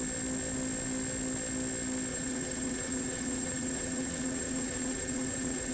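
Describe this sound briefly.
Twin electric motors and propellers of a Multiplex Twinstar II model plane running steadily in flight, picked up by the onboard camera.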